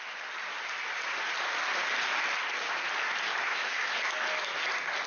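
Audience applauding, building over the first two seconds and starting to die away near the end.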